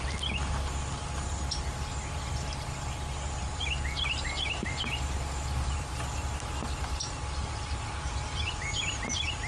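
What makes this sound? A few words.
bird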